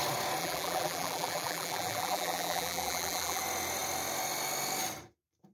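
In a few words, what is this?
food chopper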